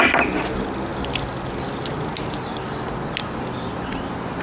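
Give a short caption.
Handling clicks and light metal clinks as the trigger guard screw and a screwdriver are handled and set down on a wooden table while an air rifle's stock is taken off.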